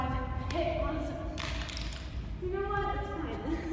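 A woman's voice in long, held, sung-out notes, as when counting or humming dance counts. A single thud of a foot on the wooden gym floor comes about one and a half seconds in.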